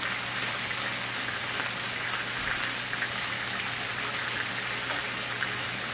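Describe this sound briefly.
Pieces of seasoned butterfish shallow-frying in hot oil in a skillet: a steady sizzle.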